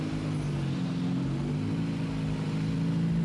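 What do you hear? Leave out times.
Honda Civic car engines revving and accelerating, the pitch rising and falling again and again.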